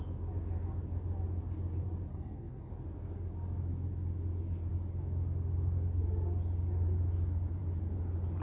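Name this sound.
insect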